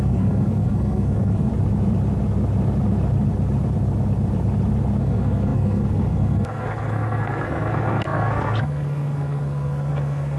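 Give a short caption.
Light aircraft's piston engine and propeller heard from inside the cabin while taxiing, a loud steady low rumble.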